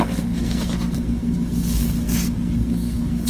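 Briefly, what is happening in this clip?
Handling noises as risen dough is tipped out of a plastic tub onto a wooden board.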